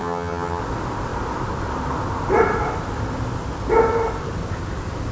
Maintenon, France - Dog barking
A dog is barking because of boredom.